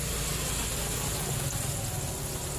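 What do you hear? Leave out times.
Hot oil sizzling and bubbling in a large wok of frying chicken, as floured pieces are lowered in with tongs.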